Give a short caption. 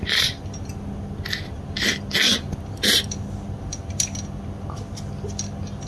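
Handling noise from socks being clipped onto the pegs of a hanging drying rack.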